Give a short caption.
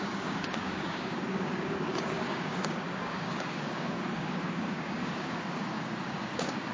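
Steady outdoor background noise, a low hum with a few faint clicks scattered through it.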